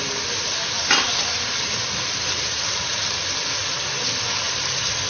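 Sliced onions sizzling in hot cooking oil in a steel pot, a steady frying hiss as they begin to brown, with a single click about a second in.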